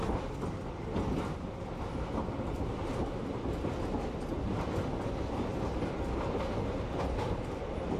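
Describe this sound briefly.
Narrow-gauge heritage train running along the track: a steady rumble of wheels on rail, with the clickety-clack of rail joints and scattered sharper clicks.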